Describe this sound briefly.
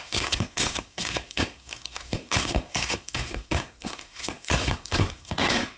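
Deck of tarot or oracle cards being shuffled and handled by hand: a continuous run of irregular papery rustles and quick taps.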